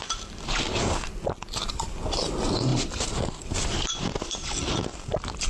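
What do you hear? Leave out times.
Ice chunks crunched and chewed close to the microphone: a continuous run of crisp, irregular bites and crunches.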